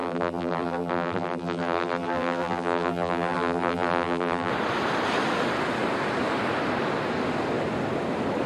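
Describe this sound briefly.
Ocean surf: waves breaking and washing in a continuous rushing noise, surging and easing.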